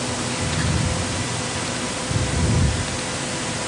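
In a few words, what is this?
hiss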